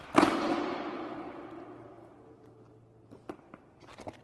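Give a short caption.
Skateboard slapping down hard on a smooth concrete floor in a large, echoing indoor skatepark.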